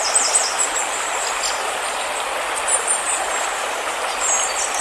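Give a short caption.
A brook running steadily over rocks.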